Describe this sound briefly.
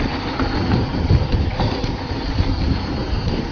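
Mountain bike rolling fast down a gravel track: steady tyre crunch and rumble, wind buffeting the microphone, and frequent sharp rattles as the bike hits stones.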